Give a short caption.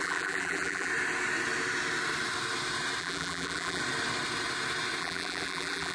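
Flowbench drawing air through a cylinder head's intake port: a loud, steady rush of air over the bench motor's drone. Its tone shifts as the valve lift is changed.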